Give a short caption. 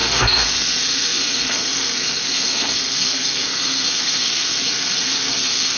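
A pan of taro stolons and shrimp curry sizzling steadily on the stove, over a low steady hum.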